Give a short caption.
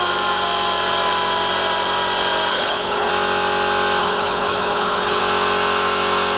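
Air-driven 3D-printed plastic turbine engine winding down.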